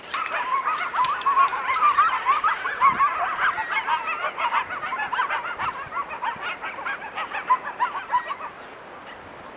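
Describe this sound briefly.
A large flock of geese and ducks calling and honking all at once, a dense chorus of many overlapping calls.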